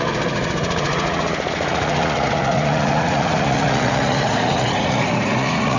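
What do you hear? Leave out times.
Robinson R44 helicopter flying low and close: a steady drone of rotor and engine with a rapid, even beating of the blades.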